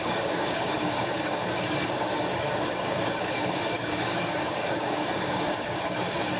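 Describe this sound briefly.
Large metal lathe running steadily, its four-jaw chuck spinning a heavy flange workpiece while the tool cuts in the bore. The sound is a loud, even mechanical run with several steady tones over a rough noise.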